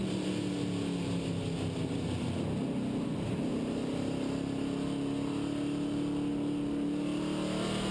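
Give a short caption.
A Dare Stock race car's engine heard from inside its cockpit at racing speed. The pitch climbs steadily as it accelerates and drops back when it lifts off, several times over.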